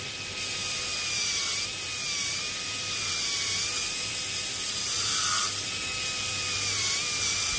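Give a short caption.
Low-speed contra-angle dental handpiece spinning a tissue punch into the gum over a dental implant.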